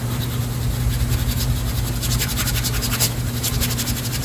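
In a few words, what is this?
crayon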